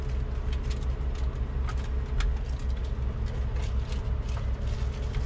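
Diesel engine of a Scania K440IB double-decker coach idling, a steady low throbbing rumble heard from inside the cabin, with a few faint clicks over it.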